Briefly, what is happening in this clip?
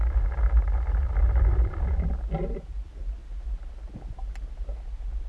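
Underwater sound from a speargun-mounted camera.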